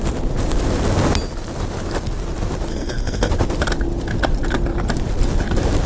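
Wind rumbling on the microphone, with a few scattered sharp clicks, the loudest about one and a half seconds in.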